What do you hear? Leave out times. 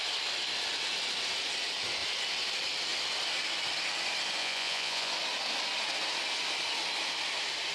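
Model railway trains running around the layout.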